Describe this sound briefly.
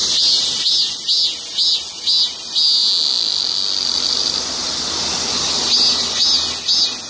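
Cicada singing.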